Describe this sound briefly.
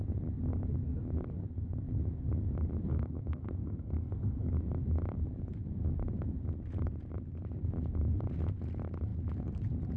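Running noise of the Khyber Mail passenger train at speed, heard from aboard: a steady low rumble with frequent irregular clicks and knocks from the wheels and carriage, and wind noise on the microphone.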